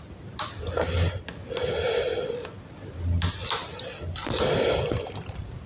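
Metal ladle clicking against a cooking pot as it stirs and lifts pieces of chicken and vegetables out of bubbling peanut stew, with a few sharp clicks and two longer soft swishing noises.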